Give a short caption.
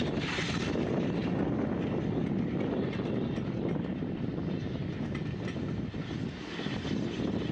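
Steam locomotive hauling a train of coaches past at a distance: a steady mix of working exhaust and wheels running on the rails.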